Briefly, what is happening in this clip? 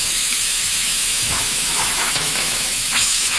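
Two light metal clinks of the plug tool in the glue can.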